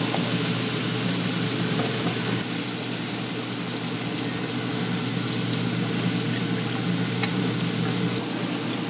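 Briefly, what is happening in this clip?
Battered taro cakes deep-frying in a vat of hot oil: a steady sizzling, bubbling hiss.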